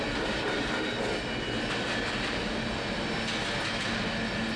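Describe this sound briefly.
CSX freight train cars rolling past, their steel wheels clacking over the rail joints in a steady, continuous run.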